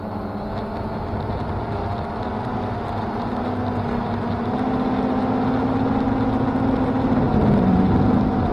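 Cheerson CX-20 quadcopter's electric motors and propellers whirring, picked up by its own onboard camera as it lifts off and climbs. The hum grows louder and a little higher in pitch, then eases back about a second before the end.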